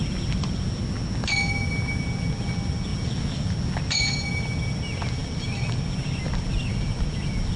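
Two metallic dings about two and a half seconds apart, each ringing for a second or so before fading, over a faint steady high tone.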